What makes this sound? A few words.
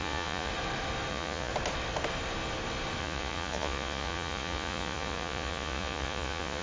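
computer keyboard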